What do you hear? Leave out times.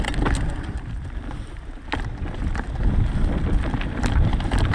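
Mountain bike ridden over a rocky dirt trail, heard from the rider's camera: tyres crunching over stones, the bike and camera mount rattling with many sharp knocks, and wind rumbling on the microphone.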